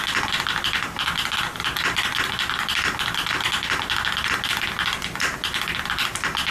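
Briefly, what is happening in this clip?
Fast typing on a GEON F1-8K mechanical keyboard with a polycarbonate bottom case and Samsin Jjajang switches: dense, high-pitched clacks as the keys bottom out, a little higher in pitch than black switches. The typing stops briefly a few times.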